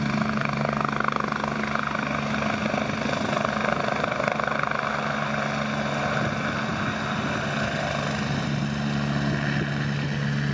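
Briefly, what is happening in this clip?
MBB/Kawasaki BK117 B-2 twin-turbine helicopter hovering low: the steady beat of the rotors over a turbine whine, with a steady low hum.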